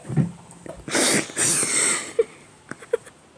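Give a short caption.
A person's breathy puffs of breath close to the microphone, three of them, with two very short vocal blips in between.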